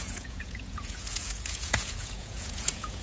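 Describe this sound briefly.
Rustling and crackling in dry ostrich-fern litter and leafy undergrowth as fiddleheads are picked by hand.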